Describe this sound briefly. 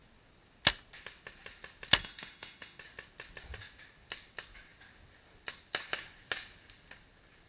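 Paintball markers firing.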